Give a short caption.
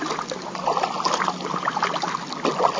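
Double-bladed paddle pulling a packraft through duckweed-covered river water.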